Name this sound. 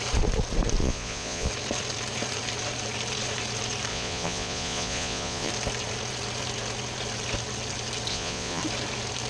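frying food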